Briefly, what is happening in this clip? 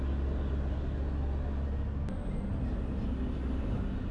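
Bus engine running with road noise, heard from inside the moving bus.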